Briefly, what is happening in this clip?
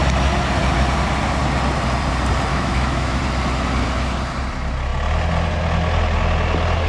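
The diesel engine of an LKT 81 Turbo forestry skidder, running steadily as the machine drives along a forest track.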